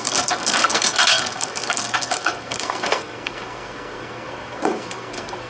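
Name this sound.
chocolate wafers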